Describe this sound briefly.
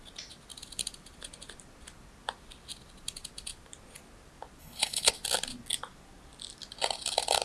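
Steel hook knife cutting out the bowl of a carved wooden spoon: a series of short, uneven cutting strokes, each shaving a curl of wood, with brief pauses between them.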